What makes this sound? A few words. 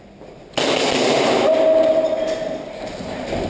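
airsoft pistol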